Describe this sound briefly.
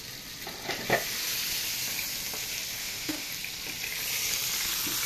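Chicken leg pieces frying in mustard oil in a pan.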